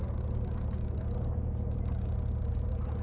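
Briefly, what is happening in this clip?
Steady low rumble of harbour-side background noise, like a distant idling engine or traffic, picked up by a phone camera's microphone.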